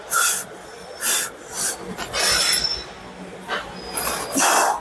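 A person's short, forceful breaths, about five in a row at uneven intervals, the loudest near the end.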